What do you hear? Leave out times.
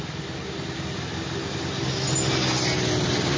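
Honda motorcycle engine running steadily as the bike moves along, with a rushing wind and road noise.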